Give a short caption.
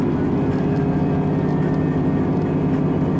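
Engine drone and road noise heard from inside a moving vehicle's cabin, steady and loud.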